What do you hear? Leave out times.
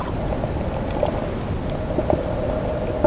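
Muffled underwater sound picked up by a submerged camera in the sea: a steady low drone with scattered sharp clicks and knocks.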